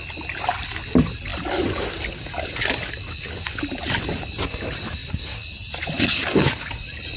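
Scattered knocks and bumps of gear being handled in a small boat, the sharpest about a second in. Under them runs a steady high trilling of night insects, likely crickets.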